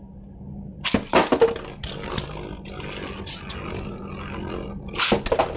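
Beyblade Burst spinning tops launched into a plastic stadium with a loud clatter about a second in, then a steady whirring rattle as they spin on the stadium floor, with loud knocks near the end as they clash.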